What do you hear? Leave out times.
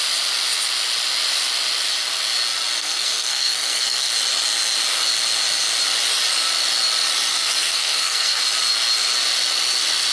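Angle grinder running steadily against the steel of a railroad-track anvil, a high whine over a harsh grinding hiss, as the metal is ground clean for welding.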